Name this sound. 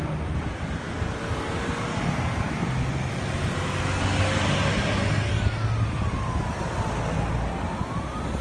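vehicle convoy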